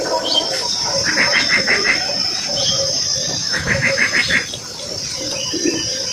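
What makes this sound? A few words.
animal call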